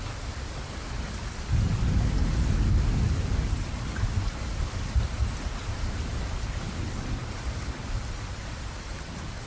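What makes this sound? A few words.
thunderstorm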